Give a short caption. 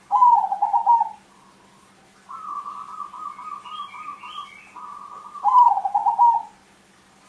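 Crossbred zebra dove (perkutut crossing) cooing.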